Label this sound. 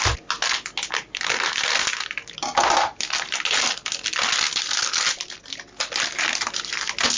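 plastic wrapper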